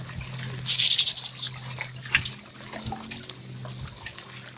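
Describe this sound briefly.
Small waves lapping and dripping against a floating fishing raft, with scattered small clicks and splashes over a steady low hum.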